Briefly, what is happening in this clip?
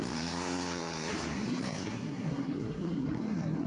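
A dense, continuous din of many motorcycle engines running and revving as a convoy passes along a road.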